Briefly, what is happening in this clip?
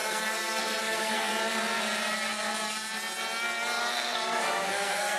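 A pack of racing pocket bikes, several small high-revving engines whining at once, their pitches rising and falling as the riders accelerate and brake through the corners.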